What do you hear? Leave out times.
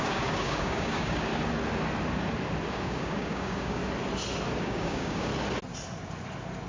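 Heavy diesel trucks driving past close by: engines running under a steady noise of tyres on the road.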